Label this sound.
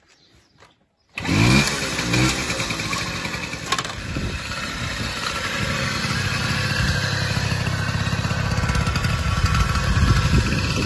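moped engine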